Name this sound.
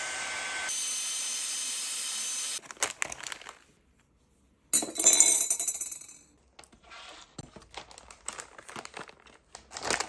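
hair dryer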